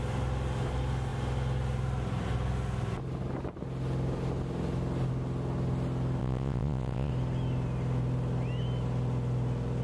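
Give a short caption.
Speedboat engine running steadily at speed, a loud low drone, over the rush of water churned up in its wake.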